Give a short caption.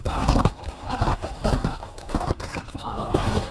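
A person biting into and chewing a hand-held chunk of powdery freezer frost, close up: crunching and squeaky crackling, bite after bite.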